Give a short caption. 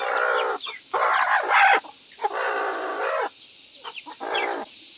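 A hen sitting on eggs in a basket nest clucks and squawks loudly and repeatedly in protest as she is reached under and lifted off her eggs.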